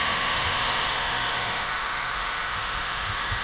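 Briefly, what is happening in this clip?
Small electric pet trimmer running with a steady buzz while it trims the fur around a cat's paw pads.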